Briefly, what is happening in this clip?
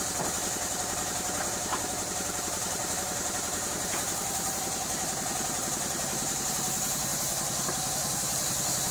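Sawmill band saw running steadily while its blade rips lengthwise through timber, a continuous machine drone with a steady high whine over it.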